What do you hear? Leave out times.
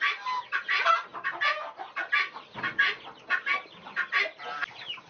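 A flock of farm poultry clucking and calling, many short overlapping calls one after another throughout.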